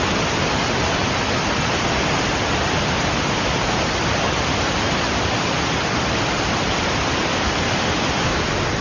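Waterfall rushing, a steady, even noise of falling water, with one brief low thump near the end.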